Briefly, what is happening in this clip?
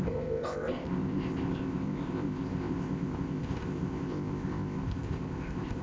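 Cabin noise inside a Boeing 737-800 while it taxis: its CFM56-7B turbofan engines make a steady drone at taxi power.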